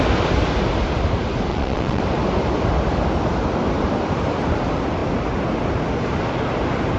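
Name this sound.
ocean waves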